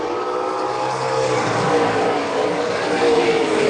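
A pack of late model stock cars racing past, several V8 engines running hard at once, their overlapping engine notes rising and falling.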